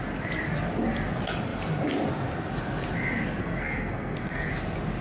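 Soft eating sounds of fingers picking jujube chutney out of a small ceramic bowl, with a sharp click about a second in and a louder mouth sound just after. Behind them an animal gives short high calls over and over, roughly one or two a second.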